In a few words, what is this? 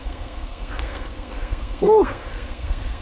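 bicycle tyres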